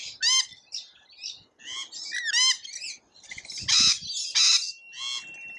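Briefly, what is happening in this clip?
Noisy miners and rainbow lorikeets calling at a feeder: a busy, irregular stream of short, sharp chirps and squawks, many sliding quickly up or down in pitch.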